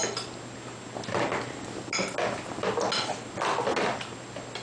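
A baby knocking a bottle and slapping his hands on the plastic tray of a baby walker: a string of about nine irregular sharp knocks and clacks.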